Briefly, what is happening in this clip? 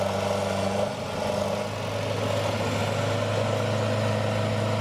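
Rayco diesel stump grinder running hard with its cutter wheel chewing into a palm stump. The engine note is steady, shifting briefly a few times as the cutter bites.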